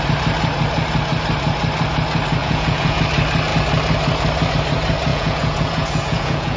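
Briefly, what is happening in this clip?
Freightliner Cascadia semi tractor's diesel engine idling, heard up close at the open hood with a fast, even rumble.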